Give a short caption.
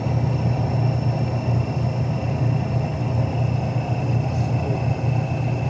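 Spin motor of a Panasonic twin-tub washing machine running the spin basket on a test spin.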